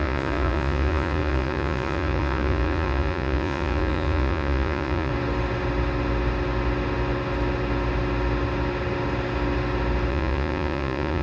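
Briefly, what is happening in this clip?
Steady low machine hum with a deep rumble and several constant tones in it, unchanging throughout.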